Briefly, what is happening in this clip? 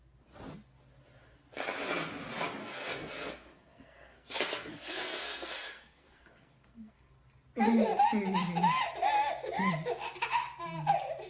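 Babies laughing in repeated bouts of squealing giggles with breathy gasps between them.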